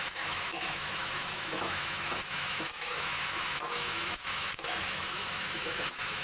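Chopped vegetables and sambar powder sizzling in hot oil in a metal kadai, stirred with a steel ladle that scrapes and knocks against the pan at irregular moments. The vegetables are being sautéed with the spice powder before water is added.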